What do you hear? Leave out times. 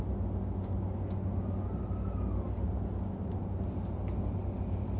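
JR East E235-0 series electric train running, heard inside the car: a steady rumble of wheels on rail under a low hum.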